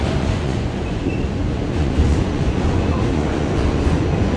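Steady low rumble of an R46 subway car running along the track, heard from inside the car.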